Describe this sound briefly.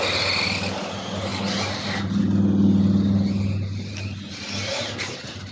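Electric-converted Mugen MBX8 1/8-scale RC buggy on a 4S LiPo, its motor whining up and down in repeated bursts as it accelerates, brakes and turns, with tyre scrub on the ground. The sound swells and fades as the buggy comes near and moves away.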